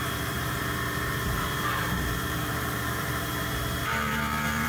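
CNC milling machine running: a steady machine hum and whine from the spindle and cut. The whine fades at the start and comes back strongly about four seconds in.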